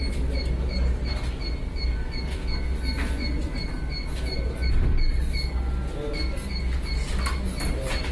Guangming Rd., Beitou - In the bank
In the bank, Binaural recording, Zoom H6+ Soundman OKM II
Taipei City, Taiwan